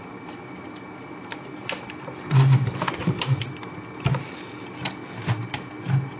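Scattered light clicks and knocks of a transformable Optimus Prime toy figure's parts being handled, pushed and pried at its tabs and panels, with a cluster of louder low knocks about two and a half seconds in and a brief rush of noise near the end.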